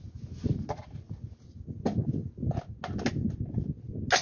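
Wind buffeting the microphone in an irregular low rumble, with a few short, sharp noises; the loudest comes about four seconds in.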